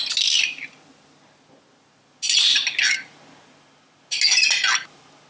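A small glass spice jar shaken over raw meatloaf in two short rattling bursts, dry seasoning shaking through the shaker top.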